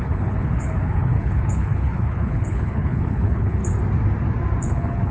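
Small birds giving short, very high, thin call notes, about one a second at irregular intervals, over a steady low rumble.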